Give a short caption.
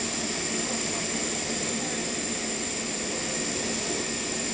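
STM flatbed computer cutting table running as its tool head cuts a sheet: steady machine noise with a low hum and a thin high tone, unchanging throughout.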